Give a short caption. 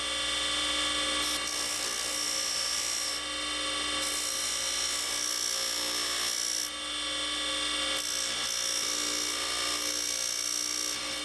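Bench grinder motor running at a steady pitch with a cloth buffing wheel, while small brass saw screws are pressed against the wheel to polish them; a higher hiss comes and goes as the parts touch the wheel.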